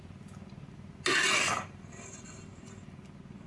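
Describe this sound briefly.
Perforated steel ladle stirring thick, soft-cooked rice and moong dal in a stainless steel pot.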